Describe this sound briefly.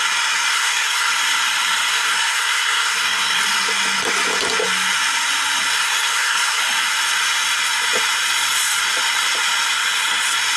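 Handheld butane gas torch on a screw-on cartridge, burning with a steady hiss.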